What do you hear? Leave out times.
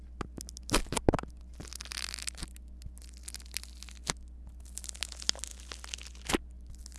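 Close-miked crackling and crunching of polystyrene foam beads squeezed and pushed around by fingers against a small microphone, with many sharp irregular clicks. A steady low hum runs underneath.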